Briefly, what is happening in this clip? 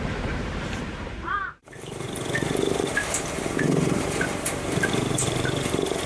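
Domestic cat purring close up, swelling and fading with each breath.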